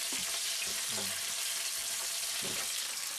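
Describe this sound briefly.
Sliced onions sizzling in hot oil in a wok, stirred with a spatula that knocks and scrapes against the pan several times.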